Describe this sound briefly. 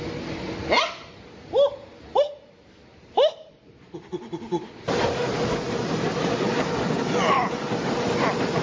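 Galvanised grain conveyor at a load-out bin running empty.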